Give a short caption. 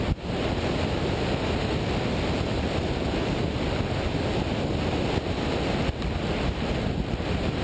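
Loud, steady wind rush over the microphone of a camera on a moving motorcycle, with a few brief dips now and then.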